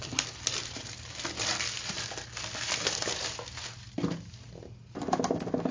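Thin plastic shrink-wrap being torn and pulled off a cardboard product box, crinkling. It starts with a quick rip, and there is softer, lower rustling near the end as the box is handled.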